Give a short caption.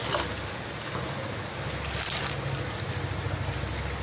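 Spinach leaves cooking in a pan of boiling water.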